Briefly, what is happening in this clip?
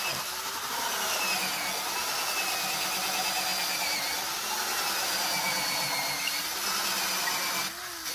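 Electric drill fitted with a hole saw, cutting round holes through a thick slab of tree bark. The motor runs steadily, its pitch wavering up and down as the load changes.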